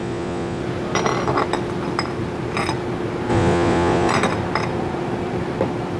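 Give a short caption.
Light metallic clicks and clinks of automatic-transmission clutch parts being handled and fitted into a clutch drum.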